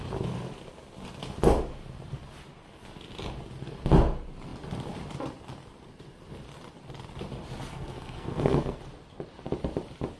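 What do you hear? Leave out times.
Vinyl of a large inflatable wolf pool toy being squeezed and rubbed, with irregular crinkling and squeaking between about half a dozen loud, sharp pops as the toy is punctured.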